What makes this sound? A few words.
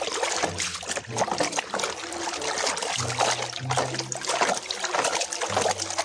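water splashing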